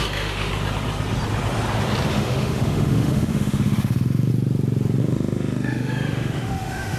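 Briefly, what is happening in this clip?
Motor vehicles passing on a road: a truck's engine running steadily.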